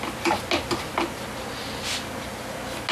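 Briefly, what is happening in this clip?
Worm-drive hose clamp being tightened with a screwdriver around a drill body.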